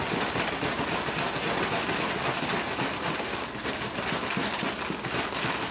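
Zip-top plastic bag being shaken, with shrimp tumbling in dry fish-fry coating inside: a continuous rapid crackling rustle of the plastic and the breading as the shrimp are coated.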